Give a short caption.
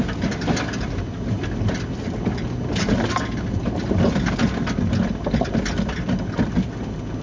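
Off-road SUV crawling slowly over a rocky trail, heard from inside the cab: a steady low engine hum with frequent knocks and rattles as the tyres and suspension go over rocks.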